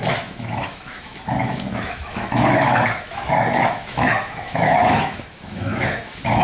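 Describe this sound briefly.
Shar-pei dogs vocalising in rough play, a run of short, irregular growls and grumbles.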